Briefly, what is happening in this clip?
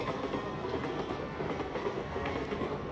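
Indian Railways train horn sounding three long blasts.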